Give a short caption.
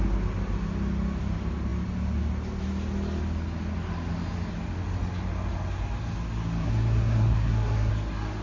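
Steady low rumble that swells and fades slowly.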